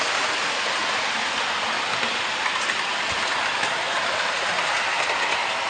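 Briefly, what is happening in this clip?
Model Class 411 4-CEP electric multiple unit running on the layout's track with a steady running noise.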